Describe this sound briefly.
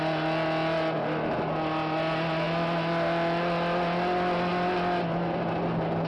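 Volkswagen Gol rally car's engine heard from inside the caged cabin at full effort on a dirt stage. It revs up and drops back over and over, with a steadier stretch later on.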